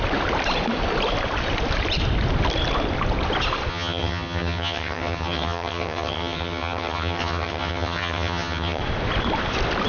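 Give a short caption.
Sea kayak being paddled: paddle blades dipping, with water splashing and dripping around the hull over a steady wash of water and wind on the microphone.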